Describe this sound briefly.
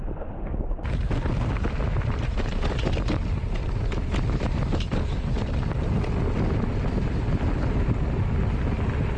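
Heavy wind buffeting on the microphone over the rattle and crunch of a mountain bike riding a rocky gravel trail, with many small knocks from stones and the bike jolting.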